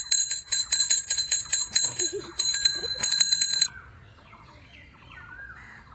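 Bicycle bell on a tricycle cart rung rapidly, about four rings a second, for nearly four seconds before stopping abruptly. Faint bird chirps follow.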